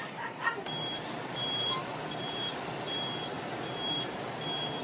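Electric mobility scooter's reversing beeper: a short, high, single-pitched beep repeating evenly a bit more than once a second, starting about a second in, over a steady hum.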